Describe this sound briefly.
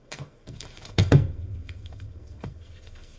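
Trading card packs being opened: scissor snips, wrappers tearing and crinkling, and scattered clicks and taps.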